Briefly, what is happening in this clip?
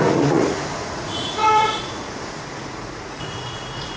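Plastic body panels of a Hero Ignitor motorcycle being handled and set down.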